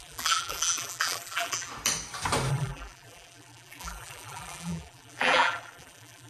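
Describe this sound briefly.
Metal spoon clinking and scraping in a bowl as thick peanut sauce is stirred.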